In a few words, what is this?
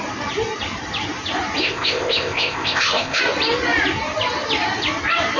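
bird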